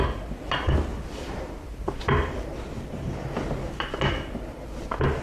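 Wooden rolling pin rolling out folded puff pastry dough on a silicone mat, with about seven sharp, irregular knocks and clacks from the pin.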